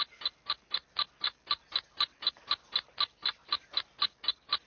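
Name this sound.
timer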